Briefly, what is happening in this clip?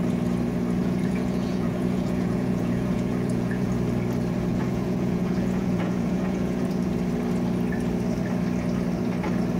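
Reef aquarium equipment running steadily: water trickling and splashing with faint drips, over a constant low hum from the tank's pumps.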